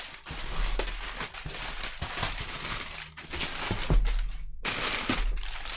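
Crumpled packing paper being pulled out of a cardboard box and tossed aside: steady crinkling and rustling, with a few dull thumps, the loudest about halfway through.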